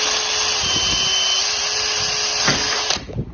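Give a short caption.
DeWalt 18V XR cordless drill boring pilot holes through a uPVC window frame.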